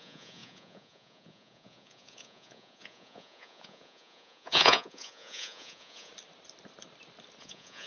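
Campfire of birch bark and split wood just catching, crackling faintly with scattered small pops. One short, louder crackle or knock about four and a half seconds in.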